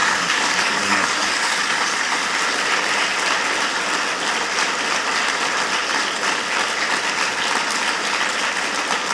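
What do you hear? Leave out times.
Audience applauding, a dense steady clatter of many hands clapping.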